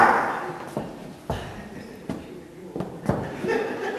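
A loud bang at the dining table rings out in the hall, followed by a few lighter knocks.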